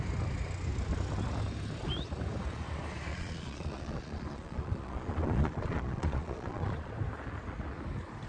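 Wind rushing over the chest-mounted camera's microphone as a bicycle rolls along the street at speed. A short rising high squeak comes about one and a half seconds in, and a few faint clicks later.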